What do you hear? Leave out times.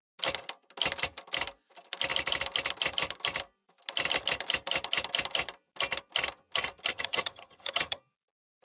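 Typewriter keys clacking in rapid runs of typing, broken by short pauses between runs.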